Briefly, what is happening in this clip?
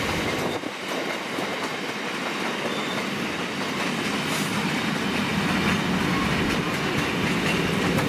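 Long freight train rolling past at speed: a steady rumble of wagon wheels with a clickety-clack over the rail joints.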